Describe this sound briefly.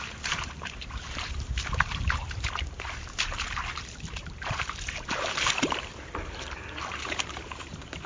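Hands sloshing and splashing in shallow muddy water in irregular bursts, from a man groping through the mud of a flooded pond for catfish.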